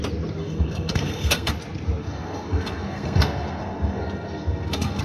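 Go-kart engine rumble under a scatter of sharp clicks and knocks.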